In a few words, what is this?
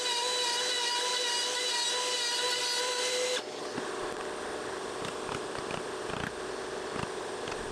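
router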